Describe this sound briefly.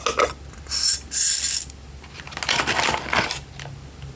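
Slime being handled and squeezed by hand.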